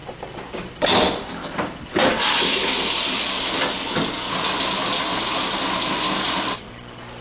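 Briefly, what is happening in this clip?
A few knocks and clunks as a shower faucet knob is handled and turned.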